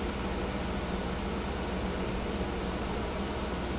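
Steady low hum with a faint even hiss: background room noise, with no other event.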